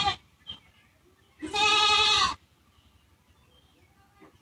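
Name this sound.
animal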